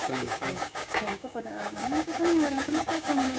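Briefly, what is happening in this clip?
Fresh coconut flesh being scraped on a hand coconut grater: a fast, steady run of rasping strokes.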